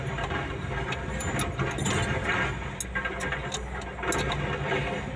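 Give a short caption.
Irregular metallic clicks and clinks of a spanner working the mounting bolts of a fuel injection pump as it is fitted to an excavator engine. A steady low mechanical hum runs underneath.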